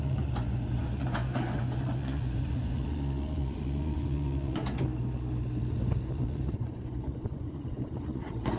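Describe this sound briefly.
Kobelco mini excavator's diesel engine running steadily as the bucket digs into a pile of broken rock and soil, with a few sharp knocks of stone against the steel bucket.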